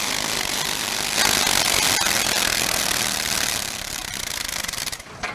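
A modified pulling garden tractor's engine runs hard through open upright exhaust stacks while dragging a weight-transfer sled. The sound is loudest from about a second in, then eases off near the end with a couple of sharp knocks.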